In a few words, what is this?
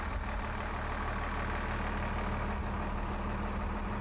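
motorhome engine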